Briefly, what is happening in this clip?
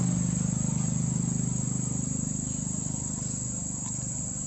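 A motor vehicle's engine running nearby.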